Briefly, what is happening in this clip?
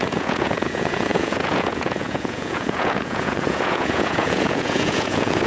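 Honda CBR929RR FireBlade sport bike's inline-four engine running hard while riding across wet sand, under a steady rush of wind noise.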